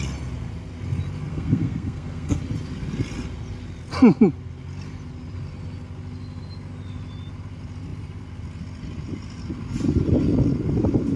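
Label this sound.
combine harvester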